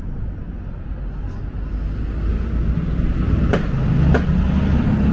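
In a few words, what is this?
traffic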